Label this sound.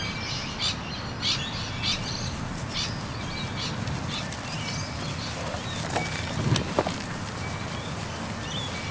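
bird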